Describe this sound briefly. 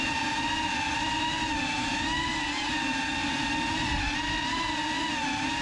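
Motors and ducted propellers of a GEPRC Cinelog 35 FPV cinewhoop drone whining at a high, buzzing pitch that wavers with throttle.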